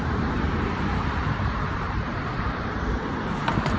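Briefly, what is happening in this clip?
Steady road traffic noise, a constant hiss over a low rumble.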